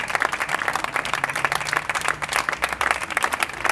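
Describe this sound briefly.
Small audience clapping and applauding.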